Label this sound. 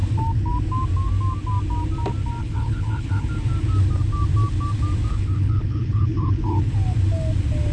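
variometer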